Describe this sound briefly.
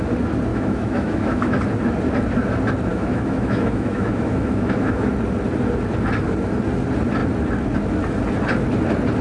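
Inside the driver's cab of a ČD class 363 electric locomotive running along the line, with steady running noise from the wheels and traction equipment.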